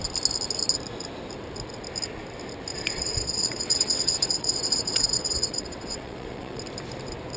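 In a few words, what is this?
fishing reel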